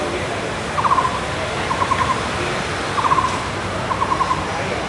朱昌公園, Taipei City - Birdsong
Birdsong, in the Park, Traffic Sound, Children's play area
Please turn up the volume
Zoom H6 M/S